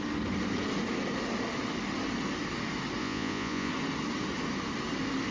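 Hydromassage air jets bubbling up through a spa pool: a steady rushing, bubbling noise.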